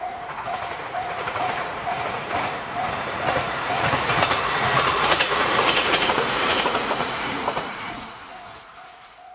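Japanese level-crossing warning bell ringing steadily at about two strokes a second while an electric commuter train passes, its wheels clattering on the rails; the train noise swells to a peak about halfway and fades away. Near the end the crossing bell rings louder and sharper.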